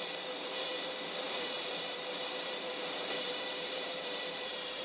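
High-frequency arc starter of a TIG welder with the torch live: the HF spark jumps from the tungsten electrode to a fingertip without touching it, making a steady hissing buzz with a faint hum underneath. The buzz wavers in level a few times in the first three seconds.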